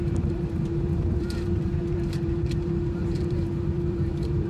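Airliner cabin noise inside an Air India Boeing: the steady low rumble of engines and airflow, with one steady hum on top and a few faint clicks.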